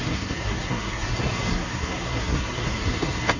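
Dual-sport motorcycle underway: steady wind rush and engine rumble, with a faint steady whine and one short click near the end.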